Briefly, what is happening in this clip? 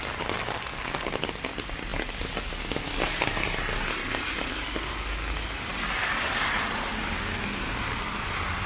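Heavy rain falling on a clear umbrella held overhead, a dense stream of small drop hits. A low rumble in the first part.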